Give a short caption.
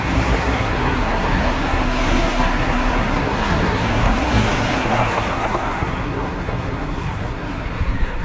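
Street traffic: cars passing by in a steady wash of road noise.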